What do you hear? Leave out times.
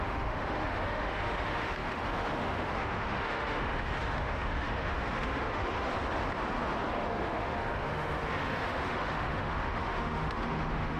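Jet engines of a Boeing 777 at takeoff power during the takeoff run, a loud steady rushing noise with no break.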